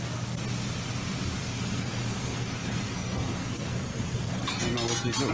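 Restaurant buffet room tone with a steady low hum, and a brief clatter of tableware about four and a half seconds in.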